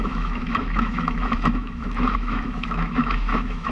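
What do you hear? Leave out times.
Water rushing and splashing along the hull of a Laser dinghy sailing fast in strong wind, mixed with wind buffeting the microphone. A steady, loud rushing with a deep rumble.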